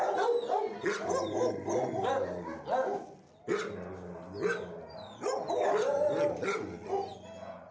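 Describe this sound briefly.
Shelter dogs barking in their kennels, in repeated bouts with short lulls between them.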